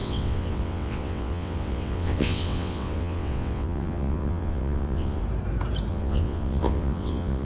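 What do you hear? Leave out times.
Tennis ball struck by rackets and bouncing on a hard court during a rally.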